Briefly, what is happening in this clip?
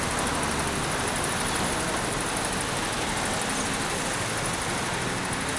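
City road traffic: a steady background of traffic noise.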